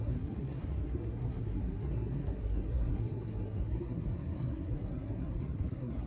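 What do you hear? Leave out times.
Steady low rumble inside the passenger cabin of an Airbus A321 taxiing after landing, its engines running at idle.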